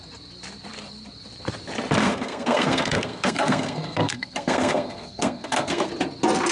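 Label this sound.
camp stove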